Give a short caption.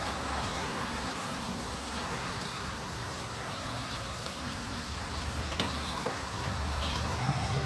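Isan sausages (sai krok Isan) deep-frying in hot oil in a steel wok: a steady sizzle full of small crackles and pops as the sausages crisp.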